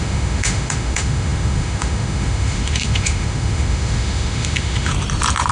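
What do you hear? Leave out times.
A knife blade tapping an eggshell: a louder knock.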